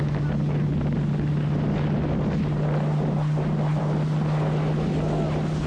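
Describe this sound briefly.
Outboard motor of an inflatable boat running at a steady pitch, with wind buffeting the microphone.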